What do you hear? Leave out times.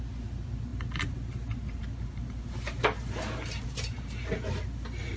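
Plastic mid-frame cover of a Samsung Galaxy A02s being pressed onto the phone, its clips snapping in with a few sharp clicks.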